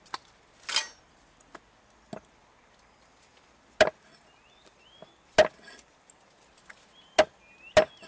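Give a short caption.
Meat cleaver chopping frogs on a thick round wooden chopping block: sharp, irregular chops.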